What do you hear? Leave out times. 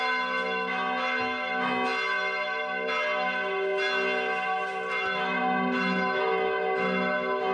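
Church bells rung by pull ropes, heard close up from inside the bell tower.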